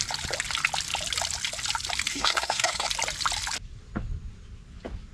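Spring water running from a metal tap and splashing into a mossy stone pool: a steady trickle with many small splashes. It cuts off suddenly about four seconds in, leaving a much quieter background with a few faint knocks.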